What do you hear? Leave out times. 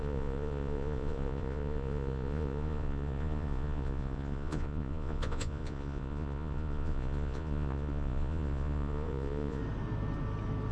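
Massey Ferguson 5445 tractor's 4.4-litre Perkins common-rail diesel running steadily, with a whine that rises and falls in pitch and a few sharp clicks.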